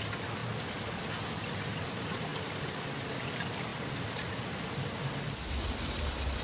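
Water-based capping agent sloshing inside a Yamaha 600 motorcycle fuel tank as the tank is rocked to flush and coat its inside, a steady watery noise that gets heavier about five seconds in.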